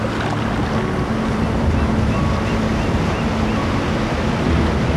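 Ocean surf washing in over the sand and around the legs in shallow water: a steady rush of breaking waves.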